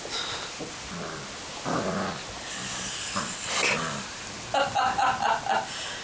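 Skye terrier puppy giving one sharp bark about three and a half seconds in, then a quick run of five high-pitched yaps within about a second.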